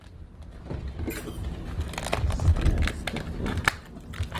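Plastic sauce packets crinkling and crackling as they are handled, with scattered clicks and a few light knocks on the counter.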